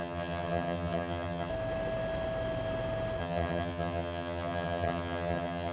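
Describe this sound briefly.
Helicopter cabin noise in flight: a loud, steady drone with a constant high-pitched whine running through it.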